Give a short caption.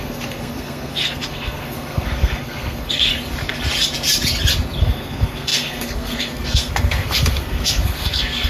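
Plastic laundry baskets being handled and set into a car's rear cargo area: scattered knocks and rustling over a steady low outdoor rumble.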